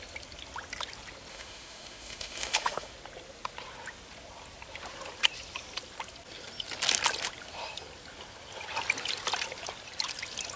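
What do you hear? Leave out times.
Water splashing and trickling in irregular bursts.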